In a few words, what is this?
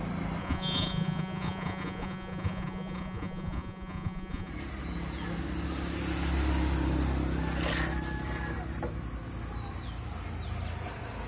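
vehicle engine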